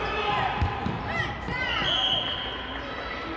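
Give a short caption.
A ball thudding on a hardwood gym floor.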